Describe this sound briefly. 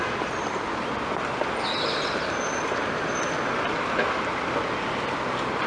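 Steady outdoor roadside ambience: a hiss of distant traffic, a few short high bird chirps, and occasional light knocks.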